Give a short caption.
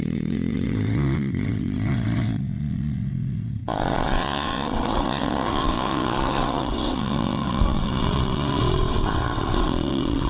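MRF 170 pit bikes' small single-cylinder engines revving hard off-road, the pitch rising and falling with the throttle and gear changes.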